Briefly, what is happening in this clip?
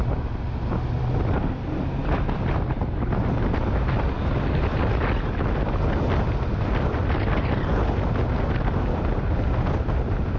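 Motor vehicle on the move.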